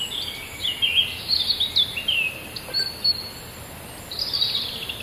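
Songbirds singing: a string of quick, varied chirps and warbled phrases with a short pause a little after the middle.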